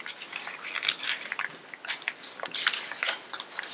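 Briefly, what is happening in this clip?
Tissue-foil origami paper crinkling and rustling as it is folded and creased by hand, with short crackles that come and go irregularly.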